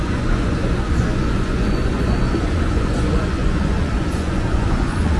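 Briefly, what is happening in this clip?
Steady city street ambience dominated by a low traffic rumble.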